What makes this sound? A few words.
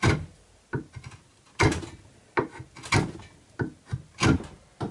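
hand saw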